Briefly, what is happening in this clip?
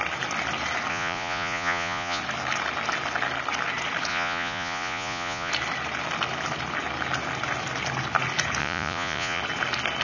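Thick tomato chutney simmering in a pan, with a steady stream of small bubbles popping and crackling.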